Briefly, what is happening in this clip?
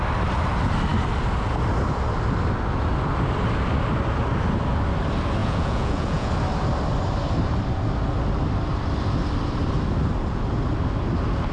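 A car driving in traffic: steady road noise, a low rumble of engine and tyres, with the hiss swelling and fading a little.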